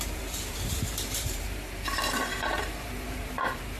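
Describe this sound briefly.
A ceramic dinner plate being set down and shifted on a stone floor.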